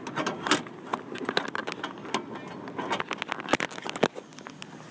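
Phone handling noise: a quick, irregular run of clicks, knocks and rattles, with a metallic jangle like keys or gear, as the phone is jostled against clothing and the metal bucket.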